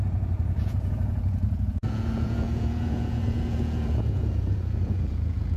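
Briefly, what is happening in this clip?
CFMoto CForce ATV engine running while riding, its note rising and falling with the throttle.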